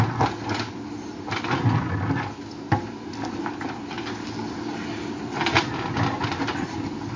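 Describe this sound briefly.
JCB backhoe loader's diesel engine running steadily under hydraulic load as its backhoe bucket digs into rock, with irregular clattering, knocking and scraping of stones against the steel bucket.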